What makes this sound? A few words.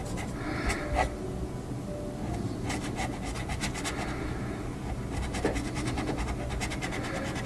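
felt-tip pen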